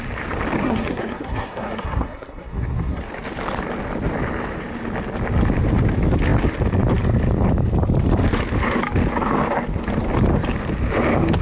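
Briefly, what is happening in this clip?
Wind buffeting the microphone while a mountain bike rides fast down a rough, rocky singletrack: a steady rumble of tyres on gravel and stone, with many small knocks and rattles from the bike, easing briefly a couple of times.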